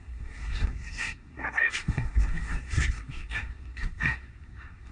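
Small dog play-fighting with a cat: quick irregular panting and snuffling, with a brief wavering whine a little under two seconds in, over low rumbling from the bedding as they tussle.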